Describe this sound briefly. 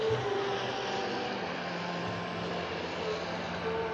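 Steady rushing of a fast mountain river, with a pitched tone over it that wavers and steps up and down in pitch.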